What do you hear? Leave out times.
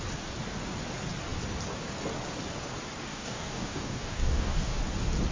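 Thunderstorm: steady heavy rain with rolling thunder.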